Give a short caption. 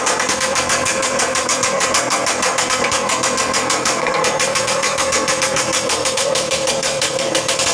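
Yamaha motorcycle engine running through an aftermarket 'banana' tube-type exhaust pipe. It idles with a rapid, even pulse.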